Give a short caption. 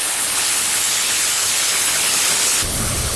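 Airbrush hissing steadily as it sprays paint onto a small toy part.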